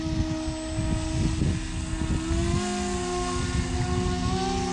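Brushless electric motors of two radio-controlled jet-pump model boats, one also driving a pusher air propeller, whining steadily at speed, one pitch rising slightly about halfway through. Gusts of wind rumble on the microphone over the first few seconds.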